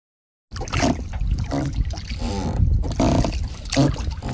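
Water sounds from a small boat on open water, with a heavy wind rumble on the microphone and a few faint, indistinct voice-like traces. The sound cuts in suddenly about half a second in and cuts off suddenly near the end.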